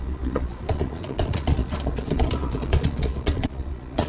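Typing on a laptop keyboard: a quick, irregular run of key clicks, then a short pause and one more click near the end.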